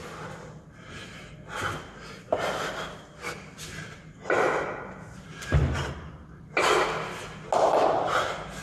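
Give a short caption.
A lifter working two 24 kg kettlebells through long-cycle reps.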